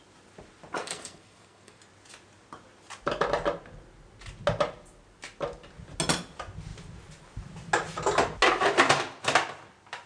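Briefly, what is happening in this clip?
Clatter and knocks of plastic food-processor parts being handled and fitted together: the chopper bowl, blade and lid set down and clicked into place, with pieces of onion and green chilli dropped into the bowl.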